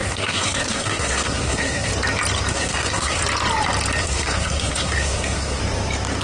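Coconut milk trickling and dripping through a sieve into a bowl, with scattered small clicks.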